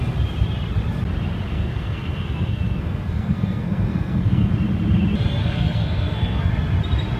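A low, steady rumble, with faint high tones above it.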